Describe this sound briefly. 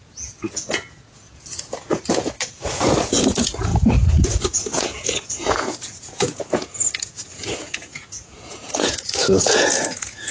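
Hands working at a bicycle's drop handlebar: scattered small clicks and rustles.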